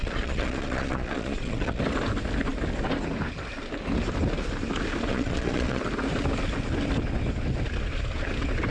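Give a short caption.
Wind rushing over the microphone of a handlebar-mounted camera as a mountain bike rolls along a rocky, gravelly singletrack, with tyre noise and the bike rattling over bumps.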